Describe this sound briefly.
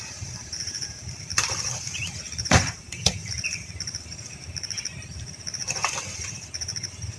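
Coconut palm fronds rustling as a climber works in the crown harvesting young coconuts.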